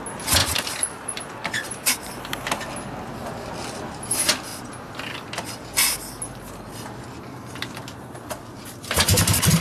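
Harley-Davidson Ironhead Sportster V-twin being kick-started: scattered metallic clicks and clanks from the kick lever and the engine turning over. About nine seconds in comes a short burst of loud low thumps as the engine fires and kicks back, running backwards against the kick-starter.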